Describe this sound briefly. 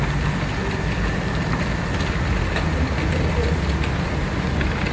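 Model freight train rolling along sectional track: a steady low rumble of wagon wheels on the rails and the locomotive's motor, with no break as the wagons pass.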